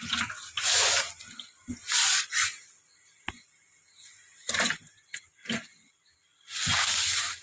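Hands and phone handling against a refrigerator's plastic inner wall: short rubbing and squishing rustles, with a few light clicks and knocks in between.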